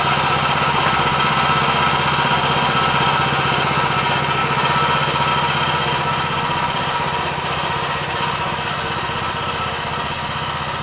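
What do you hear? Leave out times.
Portable band sawmill running, its gas engine driving the band blade through a cedar log.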